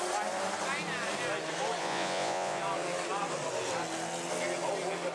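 Engines of several stock autocross cars racing on a dirt track, revving up and down in pitch, with a voice heard alongside.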